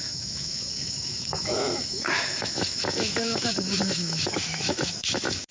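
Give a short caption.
A steady high-pitched insect drone with scattered scrapes and knocks from a stone roller being worked over a flat grinding stone to crush spices.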